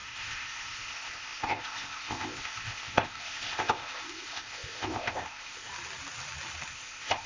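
Ham, pineapple, onion and green pepper sizzling steadily in a granite-coated frying pan, with metal tongs clicking and tapping against the pan as the pieces are turned; the sharpest tap comes about seven seconds in.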